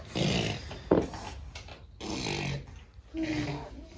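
Low, indistinct voice sounds in a small room, with a sharp click about a second in.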